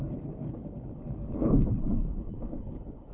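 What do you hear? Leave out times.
Arrma Mojave RC truck running and tumbling on grass, heard through a GoPro mounted on its side and slowed down.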